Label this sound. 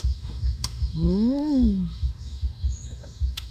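chewing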